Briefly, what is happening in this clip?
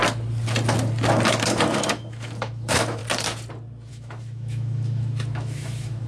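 Thin plastic reflector sheet being lifted off an LED TV backlight panel.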